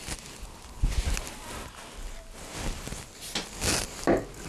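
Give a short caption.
Afro Sheen Glow Up hair shine spray squirted onto hair in a few short, sharp bursts that shoot out rather than misting like an aerosol, with soft handling noise of hands in hair and on a towel in between.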